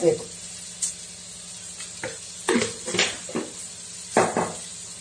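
Chopped beans and vegetables sizzling in an iron kadai over a gas flame, with a handful of short, sharp clinks and scrapes of a utensil against the pan.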